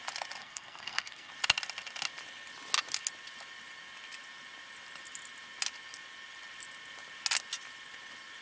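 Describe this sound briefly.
Scattered light clicks and taps of hand work: a small screwdriver and stripped wire ends being worked into screw terminals, and plastic LED controller cases being handled.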